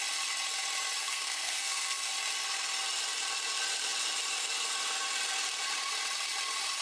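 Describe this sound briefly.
Power tools cutting aluminium for an intercooler.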